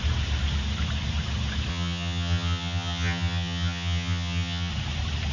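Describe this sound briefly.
Overhead mist sprinklers spraying water over oil palm seedlings: a steady, even hiss of spray, with a low steady rumble underneath.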